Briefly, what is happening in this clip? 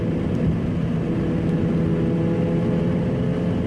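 Car engine heard from inside the cabin, pulling hard along the track, its pitch climbing slowly and dropping back at each gear change, over steady road and tyre noise.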